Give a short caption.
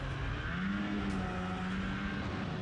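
Ski-Doo MXZ snowmobile engine running under throttle, heard from the rider's seat with wind and track noise.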